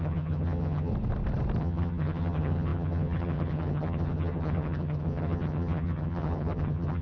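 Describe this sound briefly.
Heavy wind buffeting on the microphone over the steady drone of a touring motorcycle's engine cruising at road speed.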